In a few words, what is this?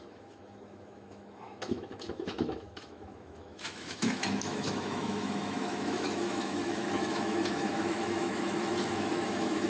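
meat grinder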